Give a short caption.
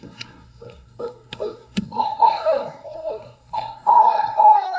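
Labrador Retriever puppy whimpering and whining up close.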